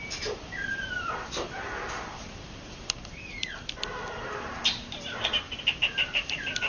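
Young yorkiepoo puppies crying: several short high cries that fall in pitch, then a quick run of high squeaks about halfway through, with a few sharp clicks.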